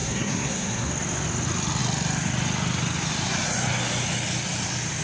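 Road traffic going past: tyre and engine noise from passing vehicles, swelling as one passes close about two seconds in and fading after four. A steady high-pitched whine sits above the traffic noise.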